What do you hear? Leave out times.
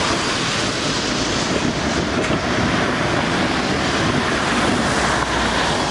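Steady city street traffic on a wet road, cars and trams passing.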